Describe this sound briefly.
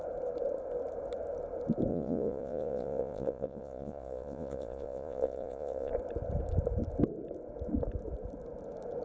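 Muffled underwater sound picked up by a camera in a waterproof housing: a steady dull rush of water with irregular low thumps and knocks.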